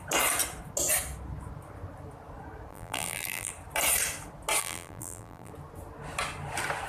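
Metal spoon and fork scraping and clinking against a ceramic plate as food is gathered and scooped up. The sounds come in short separate bursts with pauses between them.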